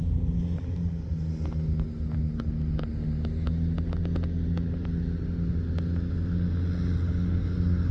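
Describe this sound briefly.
Diesel engine of heavy construction machinery running steadily with a low drone.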